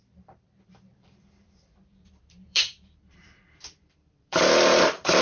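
Handheld electric starter spinning a bare nitro RC engine over in two short bursts near the end, the engine turning against very good compression. A sharp knock of handling about halfway through.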